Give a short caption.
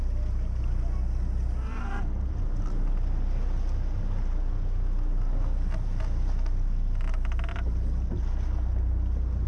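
Steady low drone of a sportfishing boat's engine, with water noise along the hull and a few brief knocks.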